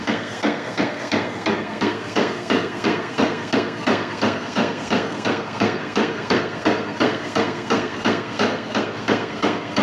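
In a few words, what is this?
tap-down punch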